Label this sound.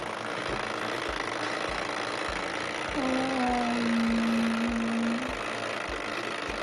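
game timer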